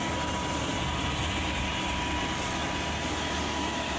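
Electric inflation blower running steadily, keeping an inflatable movie screen filled with air: an even, unchanging hum and rush of air.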